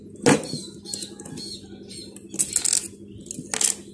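Small metal parts of a motorcycle kick-start lever clicking and clinking as its folding pivot is fitted together with a thin metal pin by hand. One sharp click about half a second in is the loudest, followed by short runs of lighter clinks near the three-second mark and again near the end.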